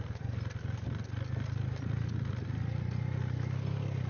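Motorcycle engine running steadily while riding over a rough dirt trail: a low, rapidly pulsing drone with scattered knocks and rattles.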